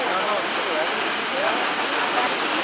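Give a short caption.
Steady rushing of the Caracol Falls, a tall waterfall plunging off a cliff into a forested valley, with indistinct voices murmuring over it.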